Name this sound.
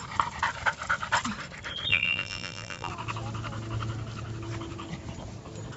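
dog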